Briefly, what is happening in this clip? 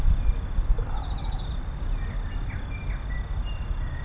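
A steady, high-pitched insect chorus, over a low rumble.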